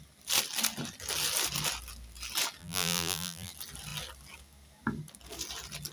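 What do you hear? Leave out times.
Thin clear plastic bag crinkling in irregular bursts as a hand works inside it, taking out slices of sandwich bread.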